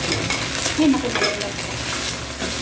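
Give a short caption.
Beef chunks sizzling in a hot non-stick pan as they are scraped off an enamel plate with a spatula and stirred. A few clattering knocks of the spatula against plate and pan.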